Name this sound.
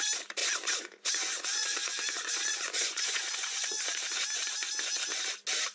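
hand mixer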